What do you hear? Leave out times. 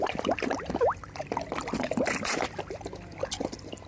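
Koi splashing and mouthing at the water surface in two flurries of quick wet splashes.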